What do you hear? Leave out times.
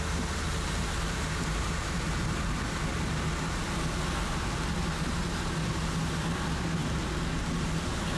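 A car driving through heavy rain: steady rain noise and road and tyre hiss over the vehicle's low, even hum.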